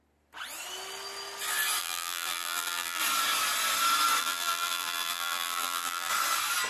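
Ryobi cordless circular saw spinning up about half a second in, then ripping through a sheet of OSB for about five seconds; near the end the cut finishes and the blade winds down with a falling whine.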